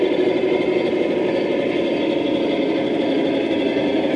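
A steady, unbroken mechanical drone, like a motor running at a constant speed.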